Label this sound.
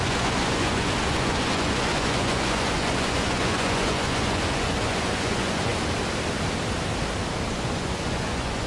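waterfall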